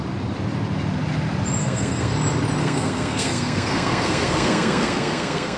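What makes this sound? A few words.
vehicle engine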